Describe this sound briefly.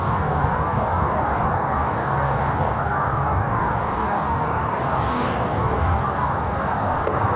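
RC helicopter's rotor and motor running steadily in flight.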